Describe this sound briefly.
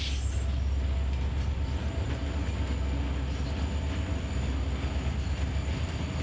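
Diesel locomotives led by an EMD GP30 rumbling steadily past, with the wheel-on-rail noise of empty grain hopper cars.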